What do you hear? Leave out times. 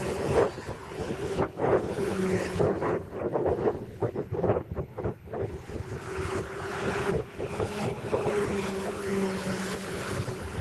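Racing kart engines running as karts lap the circuit, their note wavering up and down, with wind buffeting the microphone.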